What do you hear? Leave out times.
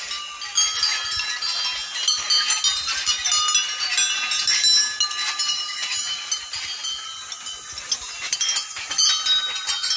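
Many brass temple bells ringing, strike after strike with their high tones overlapping and lingering.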